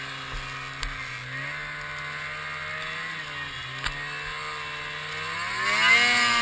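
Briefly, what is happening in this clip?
Snowmobile engine on a hard hill climb: it runs at moderate revs.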